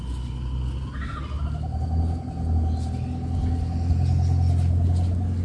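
A low engine rumble with a steady hum, growing louder about two seconds in and easing off near the end, like a motor vehicle running close by.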